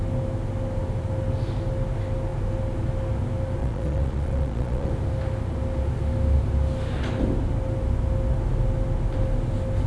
(binaural) a friend playing piano in a ballet practice room located in one of the attics of the Grand Theater. (sony d50 + luhd pm01 binaurals)
Poznań, Poland